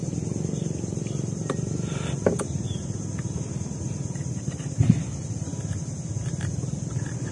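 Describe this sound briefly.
A knife blade clicking and scraping against blood clam shells a few times as they are pried open, over a steady high-pitched insect chorus and a low steady rumble.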